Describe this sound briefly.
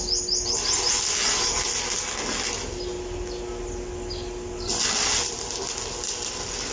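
Electric arc welding on a steel pipe pole.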